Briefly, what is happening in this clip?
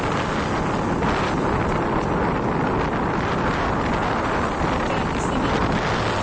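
Steady rush of wind buffeting the microphone of a moving vehicle, mixed with the vehicle's running noise.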